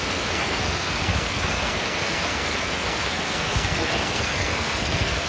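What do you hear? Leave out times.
Steady heavy rain pattering on garden plants and paved steps, a constant even hiss. A few soft low rumbles swell under it.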